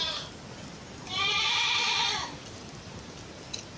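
Two faint animal calls: a short one at the start and a longer, wavering one about a second in.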